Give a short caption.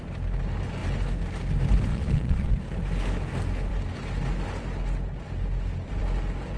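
Rain falling on the cab and windows of a Kenworth semi truck over the steady low hum of the truck's idling engine.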